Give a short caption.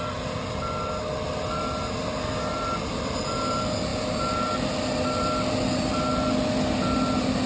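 John Deere S690 combine harvester running, its engine and threshing machinery making a steady drone.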